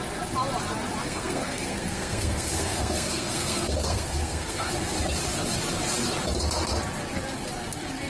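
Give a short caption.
Fried rice being stir-fried in a large steel wok with a metal ladle: a steady sizzle.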